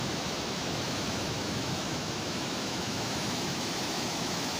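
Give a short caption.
Water rushing through the open sluice gates of a river barrage and churning below them: a loud, steady rush of falling water.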